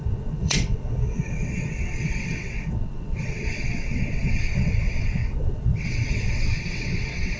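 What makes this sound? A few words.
lighter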